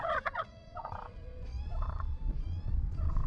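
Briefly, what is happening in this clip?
A male wild turkey gobbling close by.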